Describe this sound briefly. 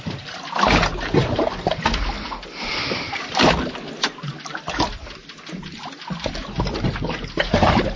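Water lapping and sloshing against the hull of a drifting boat, with scattered knocks and bumps.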